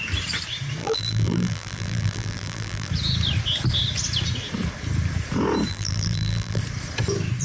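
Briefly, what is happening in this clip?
Cats calling: a kitten's short, high mews and soft adult cat meows, scattered through, over a low steady hum.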